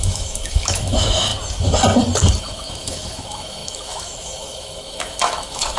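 A stand-up paddle dipping and stroking through lake water: splashes and drips, loudest about one and a half seconds in, with a few more near the end.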